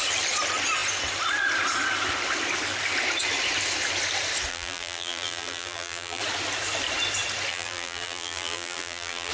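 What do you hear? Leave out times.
River water running steadily, a continuous rushing flow.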